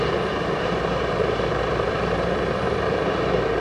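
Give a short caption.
Medevac helicopter running on the ground with its rotors turning before lift-off: a steady turbine whine over even rotor noise.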